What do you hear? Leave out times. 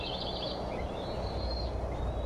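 Bald eagle eaglets giving repeated high, squealing food-begging calls over a fish. Under them run a steady rushing noise and a low hum from the nest camera's microphone.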